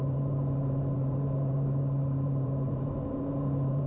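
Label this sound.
turboprop aircraft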